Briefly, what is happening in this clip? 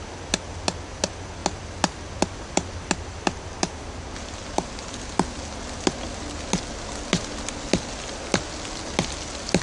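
Fingers tapping on a hard, woody bracket fungus growing on a dead birch branch, giving sharp little knocks.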